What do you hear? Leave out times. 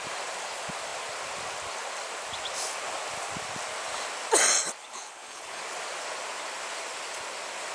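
Steady rushing of the Arkavathi River in flood, its fast brown water overflowing its banks.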